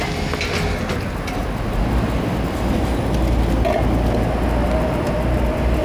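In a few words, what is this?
fuel cap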